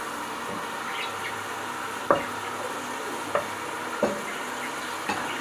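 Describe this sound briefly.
Diced tomato and onion sizzling steadily in olive oil while a wooden spatula stirs them, knocking against the side of the metal pot now and then.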